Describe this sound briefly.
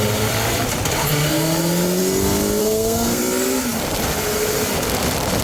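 The fuel-injected inline-four of a 2001 Honda CBR1100XX Super Blackbird pulls at low revs in top gear up a climb, its pitch rising slowly, without jerking or choking.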